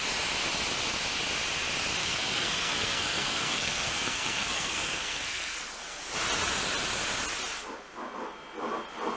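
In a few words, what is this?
steam locomotive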